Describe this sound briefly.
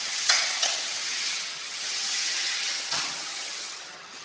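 Steady hiss of room noise, broken by a few sharp knocks and clatters as tools and a metal bracket are handled.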